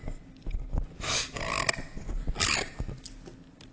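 A man's breathing close to a podium microphone: two loud, sharp breaths about a second and a half apart, over low thumps.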